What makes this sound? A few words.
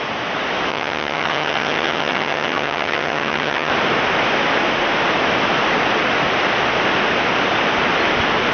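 river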